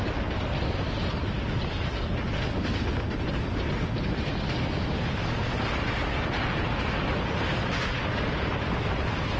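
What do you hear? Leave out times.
Wind rushing over a microphone held out of a moving train's window, with the train's running rumble underneath.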